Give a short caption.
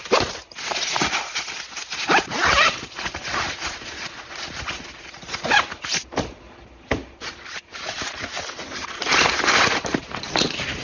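Zippers on a fabric garment duffel bag being pulled open and shut as it is packed: a string of short zips one after another, a few of them sliding up or down in pitch.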